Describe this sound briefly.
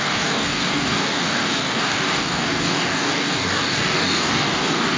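Plantain chips processing line running: the steady hum and hiss of the slicers, conveyors and their motors, with no change in level.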